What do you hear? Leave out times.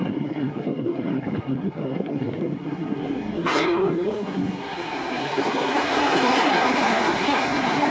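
NSW 44 class ALCO diesel-electric locomotive 4464 passing close with a passenger train.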